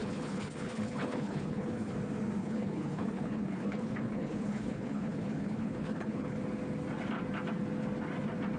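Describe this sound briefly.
JCB backhoe loader's diesel engine running steadily, heard from inside the cab while the backhoe controls are worked, with a steady tone that wavers slightly. A few sharp knocks are heard.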